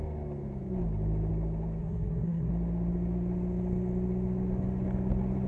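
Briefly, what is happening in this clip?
Car engine heard from inside the cabin while driving.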